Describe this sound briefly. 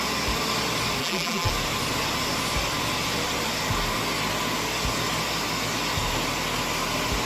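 Steady machine noise with a low hum, from a CNC wire-cutting (wire EDM) machine running in a machine shop.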